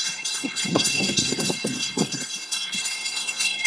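Viscose Company #6 steam locomotive working slowly toward the listener, its exhaust chuffing over a steady noisy hiss.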